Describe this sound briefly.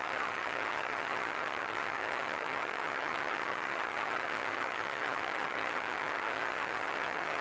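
An audience applauding steadily, a dense clapping with no break.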